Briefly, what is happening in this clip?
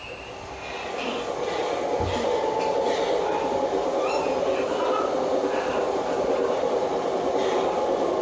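G-scale garden-railway model trains rolling over the track.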